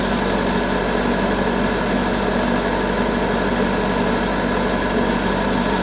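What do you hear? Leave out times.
Large band sawmill running steadily, its blade cutting lengthwise through a river-recovered sinker cypress log: a constant machine drone with fixed tones over the hiss of the cut.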